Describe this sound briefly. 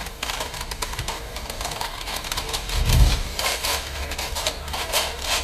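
Paper being crumpled, folded and rustled in the hands: a long irregular stream of small crackles and rustles with a few sharper clicks.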